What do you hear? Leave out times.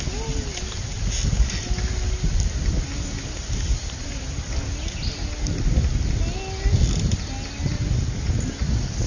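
Wind rumbling and buffeting on the microphone, with faint voices of people talking in the background.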